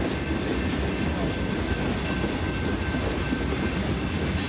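Freight train of hopper cars rolling past, a steady rumble and clatter of steel wheels on the rails.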